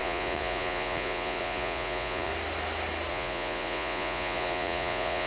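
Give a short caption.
Steady mechanical drone of machinery running in the building, with a few steady tones through it.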